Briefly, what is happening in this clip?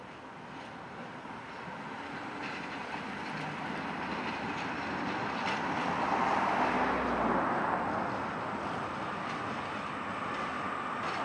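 Trams, a Tatra T3 and a Škoda 15T, running on street tracks with road traffic passing.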